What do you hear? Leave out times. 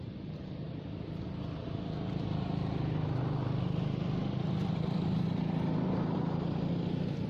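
A motor vehicle's engine passing by.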